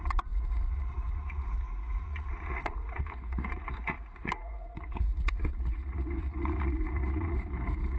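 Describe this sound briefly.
Wind buffeting the microphone of a GoPro on a moving mountain bike, a steady low rumble with hiss, and the bike's own riding noise.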